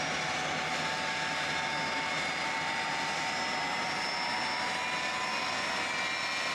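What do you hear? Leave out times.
Ilyushin Il-76TD-90VD cargo jet's four PS-90A turbofans running at taxi power as it taxis and turns, a steady jet whine made of several pitches.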